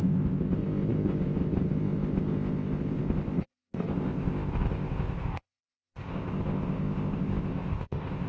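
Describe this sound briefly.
Indian Scout motorcycle's V-twin engine running under way as the bike climbs a mountain road.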